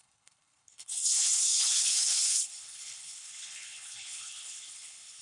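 Water poured into a hot pan of fried masala paste and oil: a sudden loud hiss and sizzle about a second in, lasting about a second and a half, then a softer sizzle that slowly fades.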